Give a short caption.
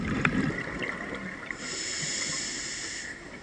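A scuba diver breathing through a regulator, heard underwater.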